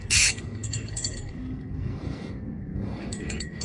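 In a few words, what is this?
metal jingling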